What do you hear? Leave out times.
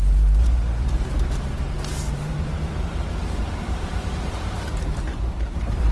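Car engine as the car pulls away.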